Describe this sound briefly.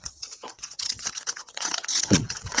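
Foil trading-card pack wrappers being torn open and crinkled by hand, in four bursts of crackly rustling with short pauses between them.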